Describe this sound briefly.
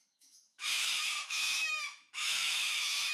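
A white parrot.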